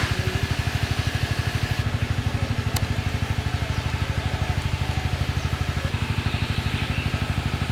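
A small engine idling steadily, an even low chugging of about a dozen beats a second.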